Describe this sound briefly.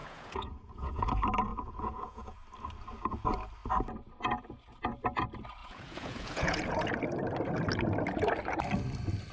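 Small boat on the water with wind and water noise.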